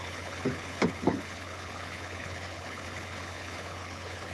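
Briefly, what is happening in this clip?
Three-phase electric paddlewheel aerators running on a pond, their paddles churning and splashing the water steadily over a low motor hum.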